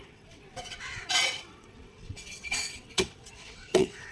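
A blade chopping through a large katla fish on a wooden chopping block: handling and scraping at first, then two sharp chops in the second half.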